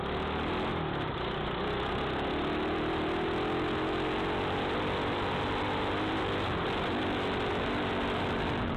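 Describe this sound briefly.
Apollo AMD1 125cc dirt bike engine running under way, its pitch rising and falling as the throttle is worked.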